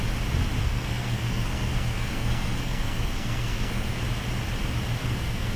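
Steady low hum with a hiss of room noise on the lecture microphone, unchanging throughout.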